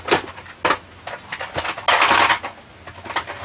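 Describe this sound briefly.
Plastic cassette tape cases clacking in irregular clusters of sharp clicks as they are handled and pushed into place on a shelf.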